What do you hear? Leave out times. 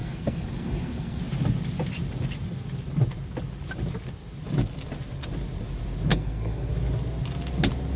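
Steady low rumble inside a car's cabin as it drives slowly on a rain-soaked road, with scattered sharp ticks of raindrops striking the windscreen and roof.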